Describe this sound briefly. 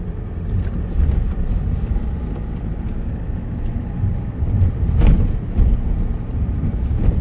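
A car driving slowly through city streets, heard from inside the cabin: a steady low engine and road rumble, with occasional thumps.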